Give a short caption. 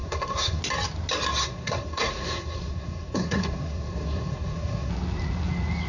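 A metal slotted skimmer scooping boiled rice from a pot into a pan.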